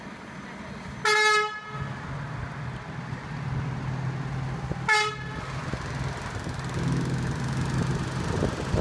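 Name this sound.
truck horn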